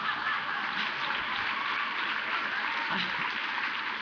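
Large audience applauding, a dense, steady clapping, with a few voices from the crowd about three seconds in.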